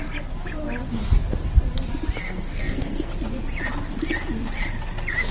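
Farmyard poultry calling: short high chirping calls repeated every half second or so over lower warbling calls, with two dull thumps about a second in.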